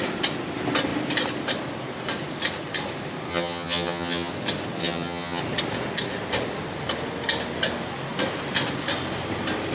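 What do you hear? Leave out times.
Irregular sharp clinks and knocks of utensils and ice being handled around a glass blender jar, over a steady background hum.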